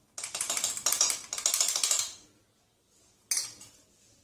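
Spoon scraping and clinking against a jar while dry tomato powder is scooped out, quick scratchy strokes for about two seconds, then one sharp click about three and a half seconds in.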